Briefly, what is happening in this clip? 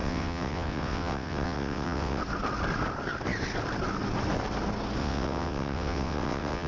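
A 13 hp kart engine running steadily under load as the kart laps the track, heard from the driver's helmet microphone with wind buffeting over it.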